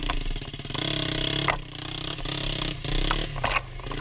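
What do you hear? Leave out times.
Dirt bike built on a Yamaha Jupiter four-stroke single-cylinder engine, ridden on a trail through its open exhaust, the engine note rising and falling as the throttle opens and closes.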